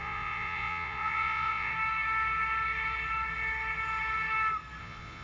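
Steam whistle from an HO-scale model steam locomotive's sound system: one long held blast of several tones at once, lasting about four and a half seconds and cutting off suddenly, over the steady low rumble of the running train.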